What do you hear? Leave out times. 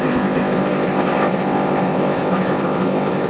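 Radio-controlled model airplane's small engine running steadily in flight, heard from on board over a rush of air, its pitch dipping slightly a few times.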